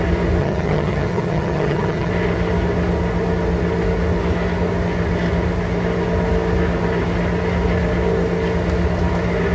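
A steady machine hum with several held tones over a low rumble, unchanging throughout.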